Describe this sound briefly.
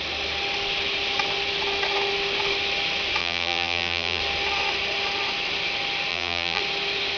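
CNC stone engraving machine's spindle running with a steady tone while its carving bit grinds into stone, a continuous gritty scraping that swells and eases a little.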